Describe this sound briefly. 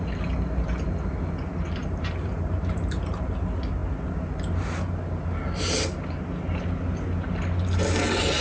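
Close-up eating sounds: small wet mouth and chopstick clicks.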